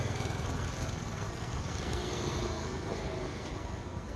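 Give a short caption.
An engine running steadily.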